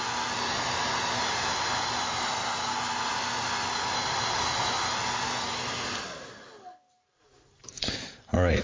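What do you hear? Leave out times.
Hand-held hair dryer blowing steadily over wet ink on watercolour paper to dry it, faint because the microphone volume is turned down.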